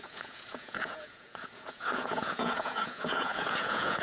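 Indistinct voices of a group of men talking outdoors, with scattered short clicks, getting busier and louder about halfway through.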